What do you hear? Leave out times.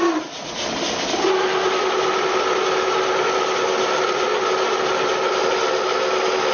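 Milling machine running a .312-inch end mill down into a rust-seized steel action screw in a rifle trigger guard.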